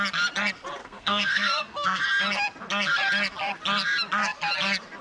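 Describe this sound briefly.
A flock of domestic geese honking continuously, many calls overlapping.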